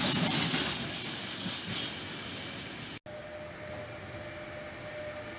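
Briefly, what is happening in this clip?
Freight trains rolling through a station.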